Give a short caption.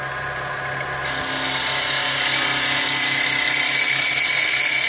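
Small wood lathe running with a steady motor hum while a hand turning tool cuts a spinning wooden pen blank, making a hissing scrape.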